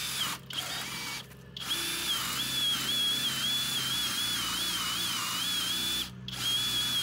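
FLEX FX1271T 24V cordless drill boring a 30 mm wood auger bit into a thick wooden block. It starts with two short bursts on the trigger, then runs steadily under load, its motor whine wavering as the bit digs in. It stops briefly near the end and starts again.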